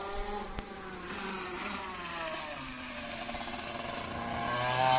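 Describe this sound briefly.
A racing engine revving.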